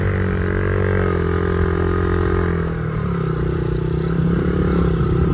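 Dirt bike motor running close by as it is ridden over grass: a steady pitched drone that drops slightly in pitch about two and a half seconds in.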